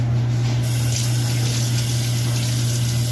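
Water running from a tap into a stainless-steel sink, starting about a second in, over a steady low hum.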